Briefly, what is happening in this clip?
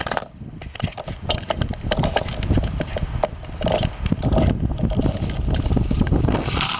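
Camera sliding across clear lake ice: a continuous low rumble of its body rubbing over the ice, with many small clicks and ticks throughout.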